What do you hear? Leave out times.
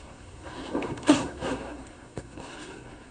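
Plastic file folders packed with sticker sheets being handled.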